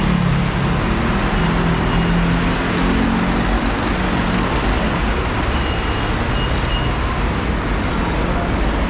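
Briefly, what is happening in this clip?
Street traffic: motor vehicle engines running and passing, with a heavier engine passing close a little past the three-quarter mark.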